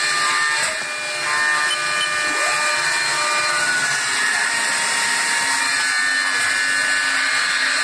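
2007 Haas SL-30 CNC lathe running, its spindle turning the three-jaw chuck: a steady mechanical whir with several high whining tones.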